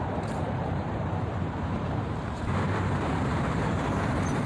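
Steady road traffic noise from passing cars, becoming a little louder about two and a half seconds in.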